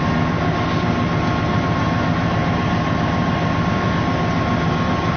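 Steady low rumble of a moving Union Pacific diesel freight locomotive, mixed with the running noise of a car pacing it on a parallel road, with a steady thin whine above the rumble.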